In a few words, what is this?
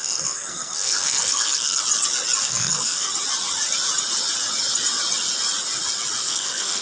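cicadas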